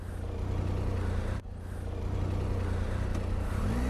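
Motorcycle engine idling with a steady low hum. Near the end an engine note rises in pitch and holds.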